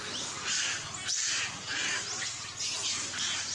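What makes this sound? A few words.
animal calls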